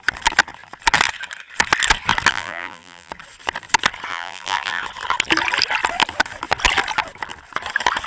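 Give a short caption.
Water sloshing and gurgling, churned up, with many sharp irregular clicks and knocks.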